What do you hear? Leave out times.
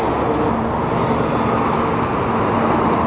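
Car traffic passing through an intersection: steady tyre and engine noise from several cars and a pickup truck.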